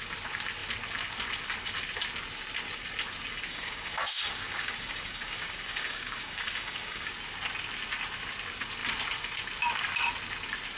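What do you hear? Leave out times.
Tomato and fish broth simmering in a clay donabe pot over a gas flame, a steady bubbling hiss. A metal spoon clinks sharply against the pot several times, two of the clinks much louder than the rest.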